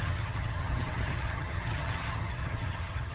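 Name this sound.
skis on snow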